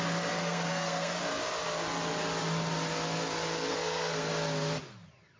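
Modified pulling tractor's engines running flat out under load as it drags the weight sled, a loud steady engine note with little change in pitch. The sound cuts off suddenly near the end.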